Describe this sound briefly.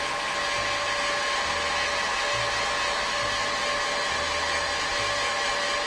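Heat gun blowing steadily, a whine held at one pitch over the rush of air, shrinking heat-shrink tubing over a soldered wire splice.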